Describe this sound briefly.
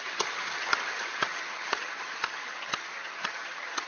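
Audience applause filling a large hall.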